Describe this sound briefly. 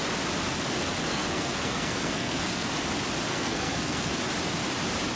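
Steady rush of a waterfall and white-water cascades, river water pouring over rock ledges close by.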